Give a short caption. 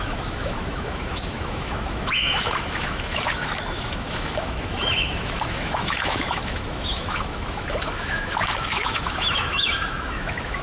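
River water splashing and trickling as a net is handled and lifted in the shallows, with scattered short high chirps in the background.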